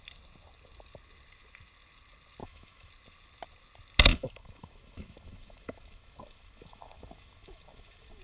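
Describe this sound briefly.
Underwater ambience heard through a submerged camera housing: a low steady rush scattered with short clicks and crackles.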